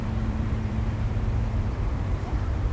berlin wall of sound-britzerzweigkanal. j.dickens 020909
Berlin, Germany